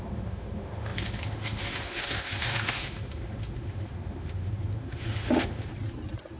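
Handling noise from a handheld camera being moved around inside a car cabin: soft rustling, a few small clicks and one short knock about three-quarters of the way through, over a steady low hum.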